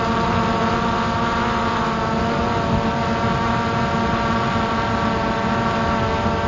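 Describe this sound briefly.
Quadcopter drone's electric motors and propellers running steadily, a buzzing hum of several steady tones over a whirring noise, picked up by the drone's own microphone.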